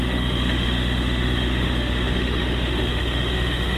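Light aircraft engine running steadily, a low even drone.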